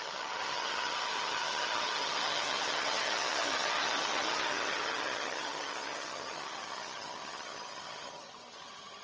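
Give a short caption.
Kubota ER470 combine harvester running while it cuts rice, its engine and threshing machinery giving a steady mechanical hum.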